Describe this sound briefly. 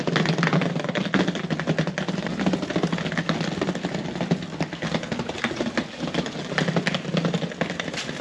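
Wheels of a rolling gear bag rattling over wet brick paving.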